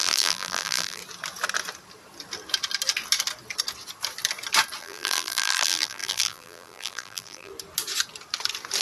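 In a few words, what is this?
crossbow pistol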